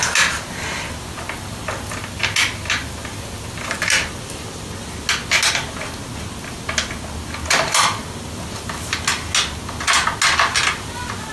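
Scattered light clicks and taps from hands handling and turning parts of a Honda HRX217 lawnmower's handle controls, irregular and a second or two apart.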